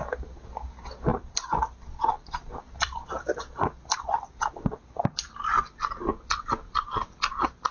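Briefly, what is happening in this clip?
Close-miked biting and chewing of ice chunks coated in green powder: a continuous, irregular run of sharp crunches and cracks, with a steady low hum underneath.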